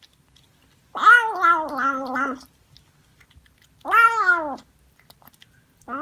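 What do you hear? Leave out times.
Siamese kitten meowing while eating.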